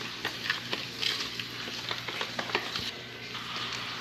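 A utensil stirring a runny mixture of milk, oil, sugar and margarine in a plastic bowl: irregular small taps and scrapes against the bowl with liquid swishing, easing off about three seconds in.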